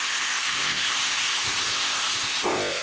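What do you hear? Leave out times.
Mutton pieces and onions sizzling steadily in hot oil in a pan, with a metal spatula stirring them.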